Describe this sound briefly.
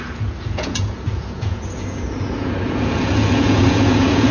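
Popcorn kernels popping in hot ghee in a frying pan under a glass lid.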